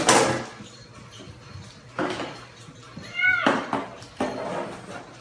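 A cat with a cup stuck over its head meowing once a little past midway, amid several knocks and scuffles as it bumps and scrambles against the wall.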